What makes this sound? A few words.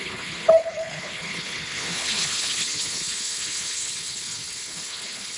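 steam locomotive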